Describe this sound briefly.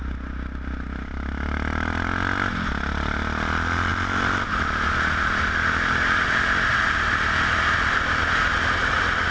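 Yamaha XT660X single-cylinder engine running through Leo Vince aftermarket exhausts while the bike is ridden along a road.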